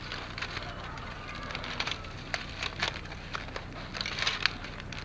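Woven bamboo basket crackling and creaking as it is handled and turned, an irregular run of small clicks and rustles, the sharpest about four and a half seconds in.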